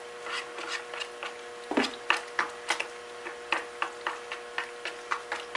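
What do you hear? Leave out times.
Plastic spoon stirring glue and borax solution in a plastic bowl as it thickens into slime: soft, irregular clicks throughout, over a faint steady hum.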